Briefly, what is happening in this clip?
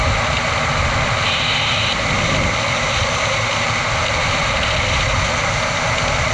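Rushing air of a wingsuit flight buffeting the GoPro's microphone.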